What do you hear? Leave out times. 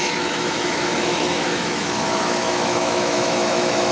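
Goodman heat pump outdoor unit running in cooling mode: the steady hum of the compressor over the rush of the condenser fan, with several steady tones.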